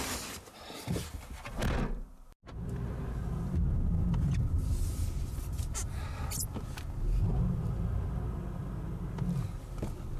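Rustling and knocks of movement, then a car engine running with a steady low rumble heard from inside the cabin. The rumble gets louder about three and a half seconds in.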